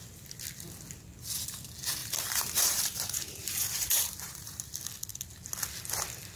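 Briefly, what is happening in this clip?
Dry fallen bamboo leaves crackling and rustling in irregular bursts as they are stirred and stepped on close by.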